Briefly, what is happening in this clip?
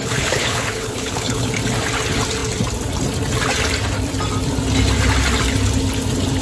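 Panasonic top-load washer filling and churning a load of whites.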